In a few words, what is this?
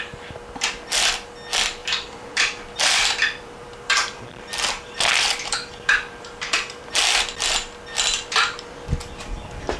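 ratchet wrench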